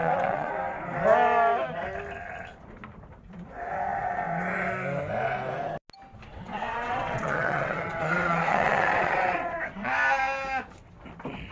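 Several sheep bleating in a crowded pen, their wavering calls overlapping one another, loudest about a second in and again near the end. The sound cuts out for an instant around the middle.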